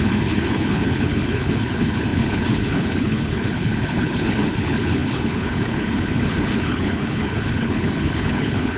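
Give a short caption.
Long freight train of black open-top gondola cars rolling steadily past: a continuous low rumble of steel wheels on the rails.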